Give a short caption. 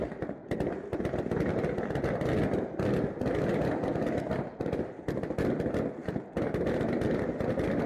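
Fireworks display: a dense, continuous barrage of bangs and crackling bursts with no pause.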